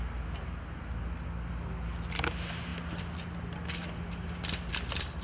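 Metal ratchet buckle on a tent tie-down strap clicking and rattling as the webbing is pulled through it by hand to take up slack. There is a single click about two seconds in, then a quick run of clicks in the second half.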